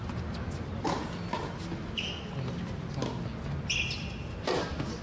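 Tennis ball struck by rackets and bouncing on a hard court during a rally: about seven sharp knocks spaced roughly half a second to a second apart, with two short high squeaks among them.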